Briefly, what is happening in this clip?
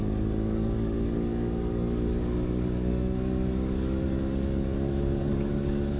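Vespa PX 150's single-cylinder two-stroke engine running through a DRC Victory Racing aftermarket exhaust while ridden, pulling up through the gears.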